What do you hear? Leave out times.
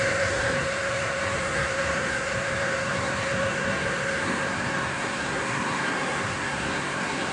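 Router spindle of a home-built CNC mill running at a steady high-pitched whine as it cuts a plaster mold, with a shop vacuum's dust-collection hose running alongside.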